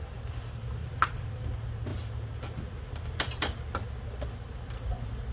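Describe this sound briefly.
Scattered light clicks and taps, about a dozen at irregular spacing, over a low steady rumble.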